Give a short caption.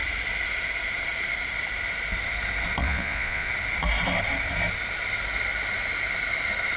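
Muffled underwater sound of a garden pond, picked up through a waterproof camera housing: a steady low rumble and a thin high hum.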